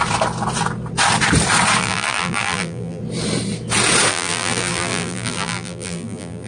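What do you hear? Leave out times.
Hands spreading and pressing small stones across a painted canvas: gritty rubbing and scraping in irregular bursts, with pauses between them. A faint steady low hum sits underneath.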